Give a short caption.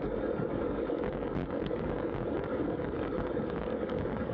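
Wind rushing over a bike-mounted action camera's microphone on a road bike at about 45–50 km/h, a steady rumbling noise, with scattered sharp clicks and knocks throughout.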